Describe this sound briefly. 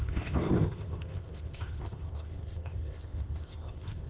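Crickets chirping: short, high chirps repeating irregularly.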